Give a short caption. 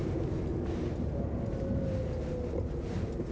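HGV's diesel engine running at low speed through a tight turn.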